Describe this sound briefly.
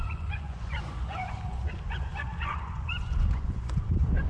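A pack of rabbit hounds baying in overlapping calls, some short and some drawn out, as they run a rabbit's trail, over a steady low rumble.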